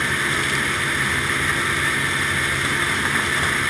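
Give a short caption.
Ski-Doo snowmobile engine running steadily at an even cruising speed, heard from on board the moving sled.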